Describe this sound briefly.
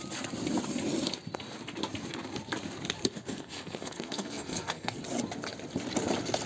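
Scissors cutting and scraping along packing tape on a cardboard box, a run of irregular small clicks and scrapes.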